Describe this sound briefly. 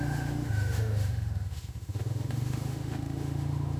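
A small engine running steadily.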